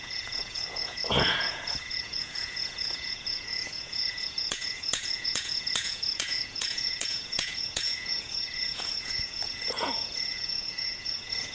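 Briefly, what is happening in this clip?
Tent stake being hammered into the ground.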